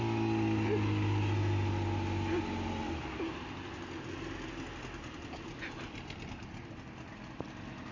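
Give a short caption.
Speedboat engine running hard while towing an inflatable ride tube at speed.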